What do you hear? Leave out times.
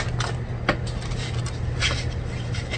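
Paper and packaging being handled: light rustling with scattered small clicks and taps, a few a little louder, over a steady low hum.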